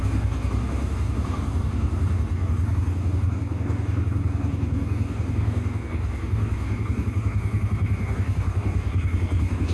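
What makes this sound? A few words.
motorcycle engine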